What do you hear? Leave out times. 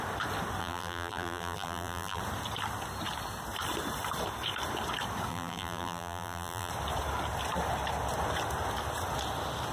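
Pigs, a sow and her piglets, rooting in straw and dirt.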